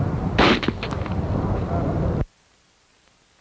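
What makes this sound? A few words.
rifle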